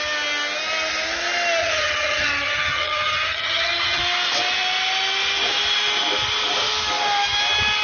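Makita trim router running at speed, its bit trimming the edge of a PVC laminate sheet: a steady whine whose pitch sags slightly under load and then climbs slowly.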